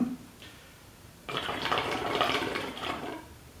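Water bubbling in a hookah's glass base as air is drawn through the hose, starting about one and a half seconds in and lasting about two seconds. This is an air-tightness test of the pipe, done with the bowl off and the water filled high.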